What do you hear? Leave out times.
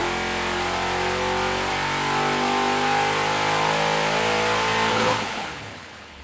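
Jon Kaase's 404ci Boss 429 V8, a long-stroke, small-bore two-valve engine, running on an engine dyno with its pitch wandering a little.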